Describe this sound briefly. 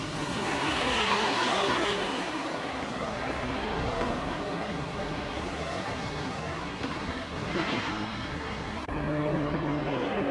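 Piranha 5 8x8 armoured vehicles driving past in a column, their diesel engines running with a steady hum.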